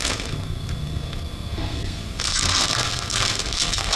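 Clear plastic packaging bag crinkling as it is handled: a rustle for about a second, a quieter pause, then more crinkling from about two and a half seconds in, starting with a sharp click.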